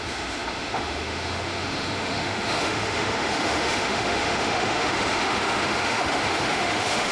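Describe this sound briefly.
ED76 electric locomotive running light past at low speed.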